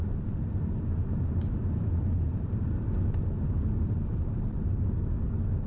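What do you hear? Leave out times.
Car driving on the road, a steady low rumble of engine and road noise.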